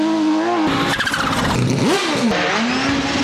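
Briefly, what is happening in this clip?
A rapid montage of rally and racing car engines at high revs, the engine note rising and falling through gear changes.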